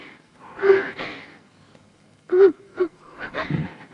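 A woman's frightened, gasping breaths: one sharp gasp about a second in, then three quick ones in the second half, each with a short catch in the voice.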